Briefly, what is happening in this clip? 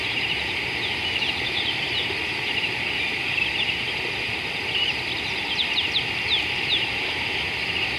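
Natural outdoor ambience.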